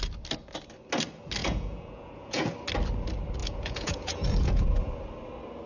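Metal lever door handle being slowly pressed down, its latch clicking and creaking in a run of sharp ticks, then the door coming open with a heavier low sound a little past the middle.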